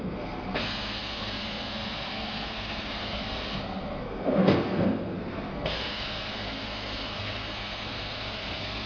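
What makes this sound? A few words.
spray gun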